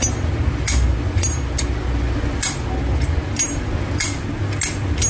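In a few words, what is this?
lighter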